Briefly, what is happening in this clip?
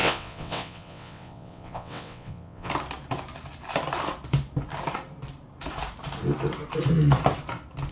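Upper Deck hockey card box and its foil-wrapped packs being torn open and handled by hand: irregular crinkling, rustling and sharp tearing clicks.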